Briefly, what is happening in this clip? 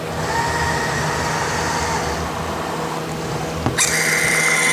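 CRS F3 industrial robotic arm moving.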